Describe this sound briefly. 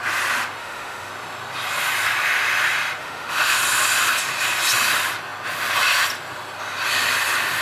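Vacuum cleaner running, its nozzle held against a hair clipper's blade head to suck out trapped hair.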